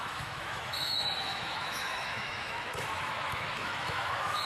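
Ball bouncing on a sports-court floor in an echoing indoor hall, with a sharp smack about three seconds in, over steady crowd chatter and faint high squeaks.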